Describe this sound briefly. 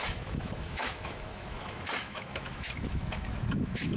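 Pneumatic nail gun firing a dozen or so shots at irregular intervals, each a sharp bang, driving nails into boards.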